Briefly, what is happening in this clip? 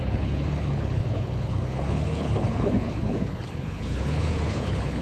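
An off-road SUV's engine running steadily under load as it climbs a steep dirt slope, a low rumble.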